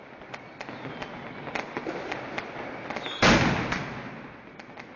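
New Year's fireworks and firecrackers going off in the street: a steady scatter of small sharp pops and crackles, then one loud bang about three and a half seconds in that fades out over a second or so.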